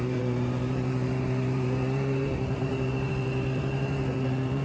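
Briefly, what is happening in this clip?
Snowmobile engine running at a steady speed while being ridden, its pitch holding nearly constant throughout.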